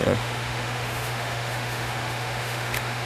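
Steady low hum and hiss of background noise, with one faint, sharp click about two and a half seconds in as the Boker Haddock folding knife's blade is opened and locks.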